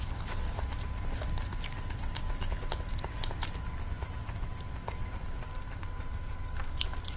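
A knife cutting through a soft mousse cake and knocking on the cake board, picked up close: a run of small, irregular clicks and crackles over a steady low rumble.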